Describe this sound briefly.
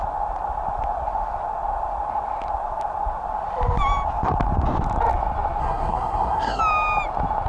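A grass-blade whistle: a blade of grass stretched between the thumbs and blown through cupped hands, giving a few short, shrill squeals.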